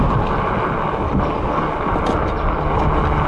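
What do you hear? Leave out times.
Wind buffeting the microphone and bicycle tyres rolling on a rough gravel road while riding, with a few scattered small clicks and rattles.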